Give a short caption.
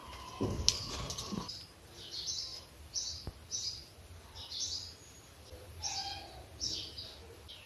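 Small birds chirping in the background.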